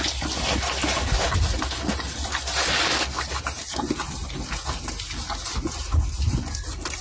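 Horse eating alfalfa pellets from a flexible feed tub: irregular small crunching chews and the muzzle nosing about in the pan, with a brief louder rush of noise about two and a half seconds in.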